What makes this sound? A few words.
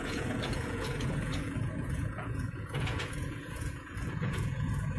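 tractor engine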